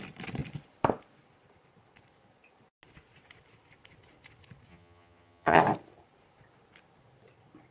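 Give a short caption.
Small metal parts of a motorcycle's Brembo front brake master cylinder and lever clicking and rattling as they are handled and taken apart.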